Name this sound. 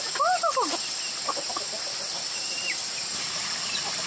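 chicken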